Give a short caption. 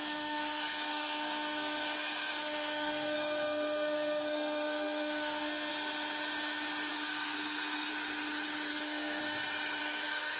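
A CNC router's 3 kW air-cooled spindle running steadily while carving hardwood: a high-pitched whine over a steady hiss.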